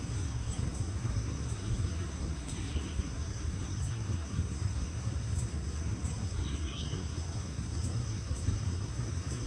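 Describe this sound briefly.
Insects keep up a steady high-pitched drone over a constant low rumble, with scattered short chirps.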